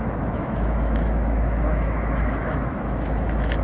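Steady, even roar of a heavy cargo jet's engines, with a deep rumble underneath.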